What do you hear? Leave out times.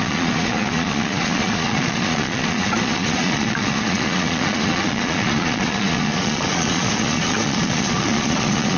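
Chopped onion, garlic, spices and chicken frying in oil in a nonstick wok, sizzling steadily while a wooden spoon stirs and scrapes them, with light ticks of the spoon against the pan.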